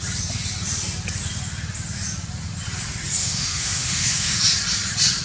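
Rustling and crinkling of a leafy vegetable and dry leaves as macaques handle food on leaf litter, in patches that come and go, over a steady low hum.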